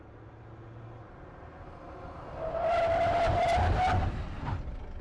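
Mitsubishi L200 pickup coming up and sweeping past close by in a turn, growing louder as it nears. At its closest, about two and a half seconds in, the tyres squeal for a second or so, and then the sound falls away as it drives off.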